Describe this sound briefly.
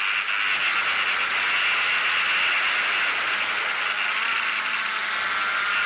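DJI F550 hexacopter's six electric motors and propellers running in flight, heard close up as a loud, steady whirring hiss, with the motors' pitch drifting up and down at times as their speed changes.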